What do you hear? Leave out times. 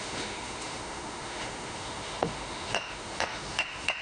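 A bushcraft knife batoned through small pieces of wood on a log chopping block, splitting kindling: sharp wooden knocks in two runs of about nine strikes each.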